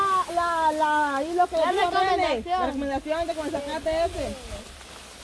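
A high-pitched woman's voice in long, drawn-out phrases for about five seconds. It gives way to a quieter rustling haze as people push through tall grass.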